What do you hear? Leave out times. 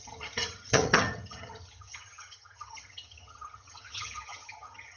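Kitchen tap running into a stainless steel sink, splashing over a ceramic plate as prawns are rinsed by hand. There are several sharp knocks of the plate against the steel.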